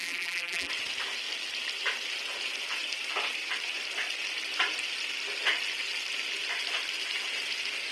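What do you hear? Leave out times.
Mola fish chorchori sizzling and bubbling in a metal karai, a steady frying hiss with occasional taps and scrapes of a spatula against the pan.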